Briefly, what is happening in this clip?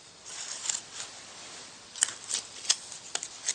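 Hands threading a plastic tie through a differential carrier to hold the clutch pack: rustling.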